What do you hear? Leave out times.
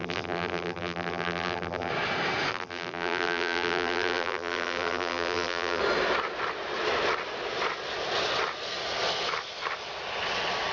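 Boeing 757 jet airliner landing and passing close by.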